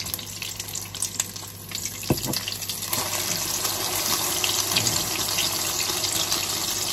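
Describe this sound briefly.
Tortang okra, okra in beaten egg, frying in hot oil in a pan.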